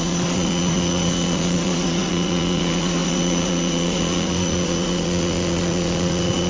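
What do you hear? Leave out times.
Giraffe Tools Grandfalls electric pressure washer running with a steady motor whine and hum while its wand sprays water.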